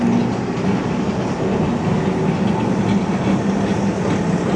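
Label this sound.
tram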